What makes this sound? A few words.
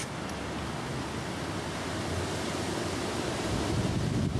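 wind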